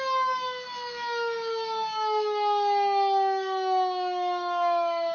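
Antique fire truck's siren winding down, one long wail sliding slowly and steadily lower in pitch.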